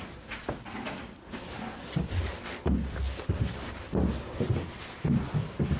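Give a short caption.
Irregular low thuds and knocks from footsteps and bumps while picking through a cluttered room.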